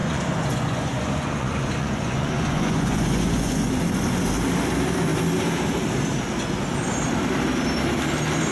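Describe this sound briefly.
Heavy diesel logging trucks driving past on the road, their engine notes repeatedly rising and dropping as they pull away and change gear, over steady traffic noise.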